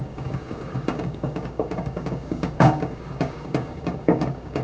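Fingernail scraping and picking at a paper sticker on a tin lunch box: a run of small, irregular scratches and clicks, with a sharper click about three seconds in.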